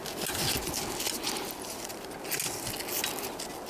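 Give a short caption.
Straps and buckles being fastened to fix a swag tent to its stretcher-bed frame: scattered small clicks and fabric rustles.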